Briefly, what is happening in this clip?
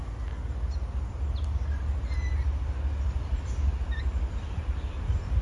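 A few short bird chirps scattered over a steady low rumble.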